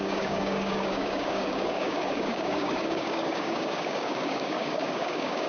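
Creek water running over rocks, swollen by recent storm runoff: a steady, even rush.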